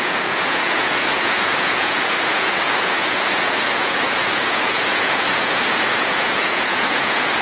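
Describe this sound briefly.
Waterfall pouring into a rocky plunge pool, a steady rush of falling and churning water.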